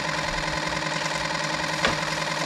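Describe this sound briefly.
Boat motor running at a steady, even pitch.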